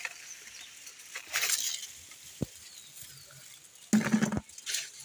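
Soft, scattered chewing and mouth sounds from eating a banana, with light rustling. A sudden short loud knock or thump comes a little before the end.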